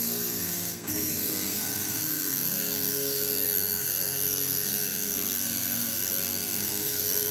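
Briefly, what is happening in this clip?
Home-rebuilt coil tattoo machine with a single needle buzzing steadily as it lines lettering into skin.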